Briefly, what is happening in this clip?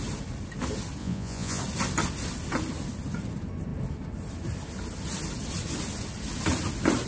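Plastic rubbish bag rustling and crinkling in several short bursts as litter is picked from between rocks.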